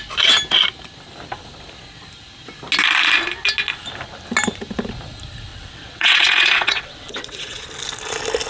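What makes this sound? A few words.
pouring water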